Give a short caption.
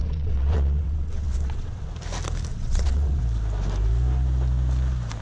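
Jeep's engine revving up and down several times while crawling over rock, with scattered knocks and crunches.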